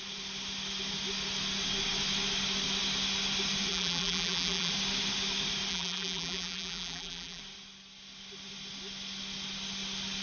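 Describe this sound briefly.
Five-axis CNC mill machining a P20 steel core with a circle-segment (barrel) end mill: a steady hiss of coolant spray over the spindle's steady hum.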